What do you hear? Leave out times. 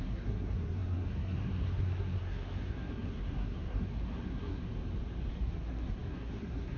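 Car cabin noise while driving on snowy, slushy roads.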